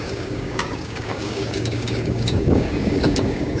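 Low, steady outdoor rumble with a faint hum, a few faint clicks, and a brief faint voice about three seconds in.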